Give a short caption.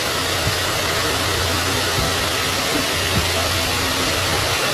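Steady whirring hiss with a low, constant hum, unchanging throughout: an electric fan running in the room.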